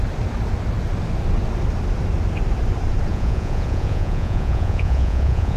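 Wind buffeting the microphone as a steady low rumble, with a few faint short high chirps now and then.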